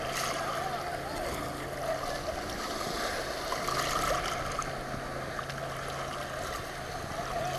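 Atlantic Ocean surf washing steadily around a wader, with small sloshes of water close to the microphone and a faint low hum underneath.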